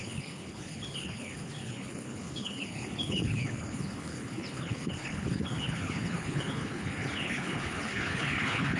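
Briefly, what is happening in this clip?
Birds chirping: many short, quick, down-slurred calls repeating over a low, steady background hum.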